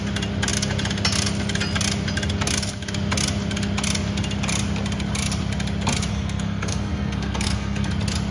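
Mini digger's diesel engine running steadily, with irregular sharp metallic clicking over it from the lever chain hoist and chain as a new rubber track is pulled on.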